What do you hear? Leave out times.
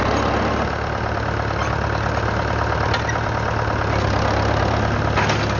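Vintage tractor engines running steadily at low speed while pulling mounted ploughs, with a few short clicks.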